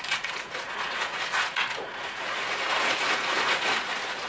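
A small clear plastic bag crinkling and rustling as it is handled and opened, with one sharp click about two seconds in.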